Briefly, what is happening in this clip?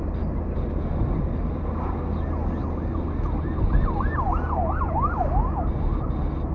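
Car driving, heard from inside the cabin: steady low road and engine rumble, with several thumps of the car going over bumps.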